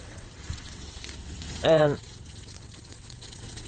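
Garden hose spray nozzle watering soil and plants: a steady hiss of falling water spray.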